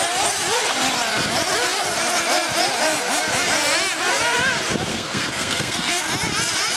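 Several 1:8 scale RC off-road buggies' small nitro engines, high-pitched and overlapping, revving up and down as they race through the corners.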